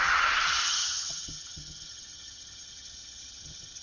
Remplissage d'un verre de cidre "la bolée de Paimpol", dégustation sur l'île d'Ouessant.
Les commentaires sont aussi les bienvenus :-)
Breton cider on the Ouessant Island in France.
Want to support this sound project?
Many many thanks
boisson, bretagne, breton, cider, cidre, drink, field-recording